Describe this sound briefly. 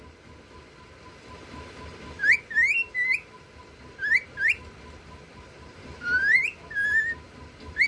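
Grey cockatiel singing.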